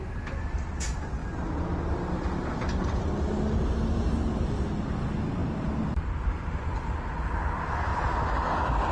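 Heavy diesel garbage truck running as it drives past, over a steady low rumble of traffic, with a brief sharp sound about half a second in. Near the end a passing car's tyre noise swells up.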